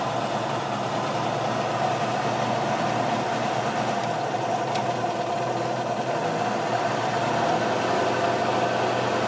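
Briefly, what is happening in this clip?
A 1965 OMC 90 hp boat engine being started with the key.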